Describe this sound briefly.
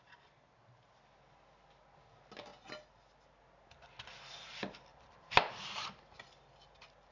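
Large kitchen knife cutting the skin off a celeriac on a wooden cutting board.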